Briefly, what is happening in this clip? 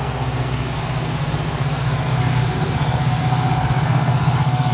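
WDP4B diesel-electric locomotive passing close by.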